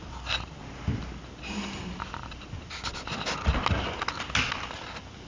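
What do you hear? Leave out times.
A dog panting and sniffing close by.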